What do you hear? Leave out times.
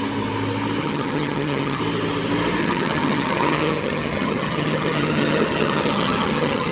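JCB backhoe loader's diesel engine working under load, revving up and easing off several times as it shifts and pushes soil.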